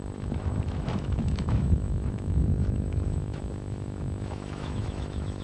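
An engine running steadily, a low even hum with some rumble underneath.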